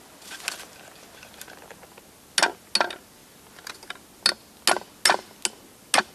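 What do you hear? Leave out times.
A nail being hammered through a small wooden block resting on a log stump.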